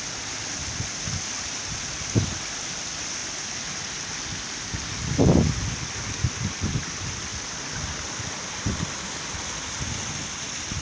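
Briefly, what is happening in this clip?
Water of a stepped fountain cascade running over stones, a steady hiss, heard through a smartphone's microphone. A few low thumps break in.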